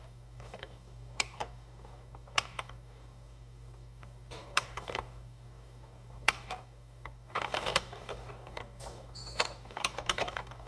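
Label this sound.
computer keyboard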